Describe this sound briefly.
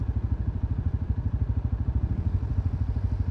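CFMoto 450L ATV's single-cylinder engine running steadily, with a fast even pulse, under way on a ride.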